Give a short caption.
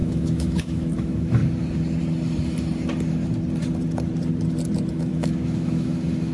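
Small metal repair tools clicking, tapping and scraping irregularly on a phone during a rear-glass replacement, over a steady low electrical hum from bench equipment.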